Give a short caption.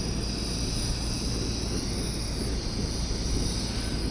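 Gas-canister camping stove burning with a steady hiss under a pot.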